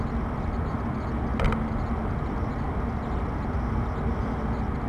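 A single sharp knock about one and a half seconds in, over a steady low rumble of room noise.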